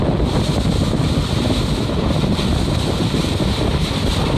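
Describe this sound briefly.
Motorboat running at speed.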